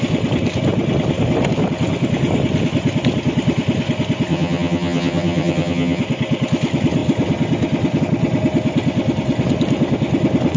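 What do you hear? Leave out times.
Small outrigger fishing boat's engine running steadily with rapid, even exhaust beats.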